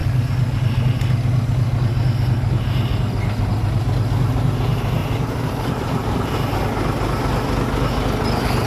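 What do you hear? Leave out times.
Dump truck's diesel engine running steadily at close range.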